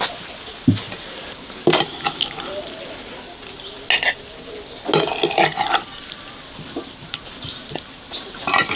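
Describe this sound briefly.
Cutlery and dishes clinking: scattered sharp clinks and short clatters of a fork and spoons against ceramic plates and a serving bowl, about ten in all.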